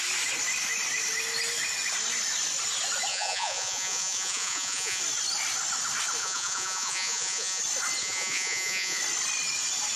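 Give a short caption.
Outdoor birdsong.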